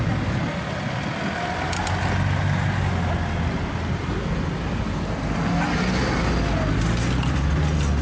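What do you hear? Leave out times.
Road traffic noise.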